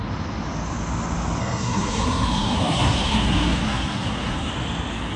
Sound effects > Vehicles
A car passing by from distance near insinnöörinkatu 60 road, Hervanta aera. Recorded in November's afternoon with iphone 15 pro max. Road is wet.